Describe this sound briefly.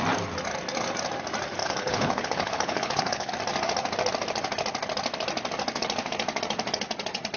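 Fox-body Ford Mustang drag car's engine revving hard through a burnout in two long pulls.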